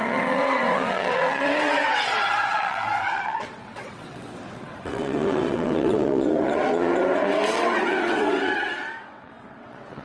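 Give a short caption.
Ford Mustang engine revving hard with its tyres squealing as it slides and spins, in four long bursts. The pitch climbs, holds and drops with the revs each time.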